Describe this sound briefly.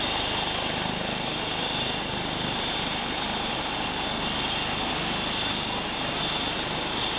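Airbus EC135 T2+ helicopter on the ground with its twin turboshaft engines running and main rotor turning: a steady high turbine whine over the rotor's continuous noise.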